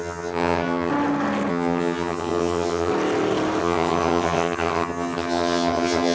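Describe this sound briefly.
Several 1960s racing-car engines at full throttle, cars passing one after another. The engine notes climb through each gear and drop sharply at the upshifts, with more than one car heard at once.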